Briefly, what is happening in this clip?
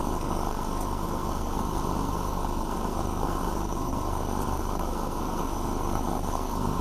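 Steady, unchanging machine drone with a constant electrical hum from the sewer CCTV inspection equipment, running without any change in pitch or level.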